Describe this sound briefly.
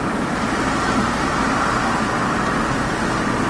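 Steady road noise inside a moving car on a motorway.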